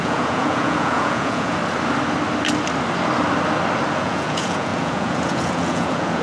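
Steady outdoor background rush of road traffic, with a faint hum and two short clicks partway through.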